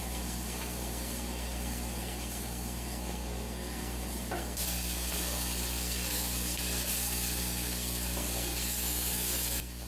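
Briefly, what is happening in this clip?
Shredded chicken and diced vegetables frying in bacon grease in a cast-iron skillet: a steady sizzle while a wooden spoon stirs them.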